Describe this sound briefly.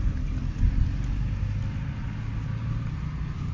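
Steady low engine hum of a vehicle running, under a low rumble of wind and handling on the microphone.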